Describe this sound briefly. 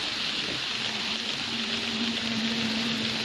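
N gauge model trains running on track.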